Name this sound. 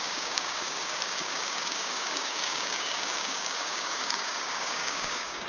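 frying sausage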